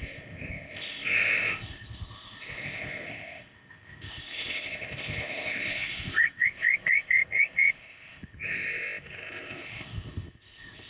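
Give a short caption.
Zwartbles ewes and lambs bleating on and off, with wavering calls.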